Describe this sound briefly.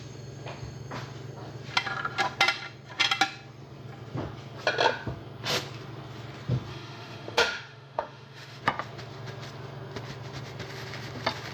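Table knife and plate clinking and knocking, with paper napkin rustling, as slices of fried egg-dipped bread are handled and blotted on a plate; the knocks come irregularly.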